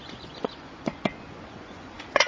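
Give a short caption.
A wooden spoon stirring bulgur pilaf in an aluminium pot as it simmers, with scattered light knocks against the pot.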